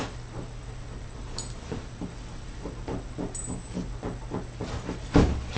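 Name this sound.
scratching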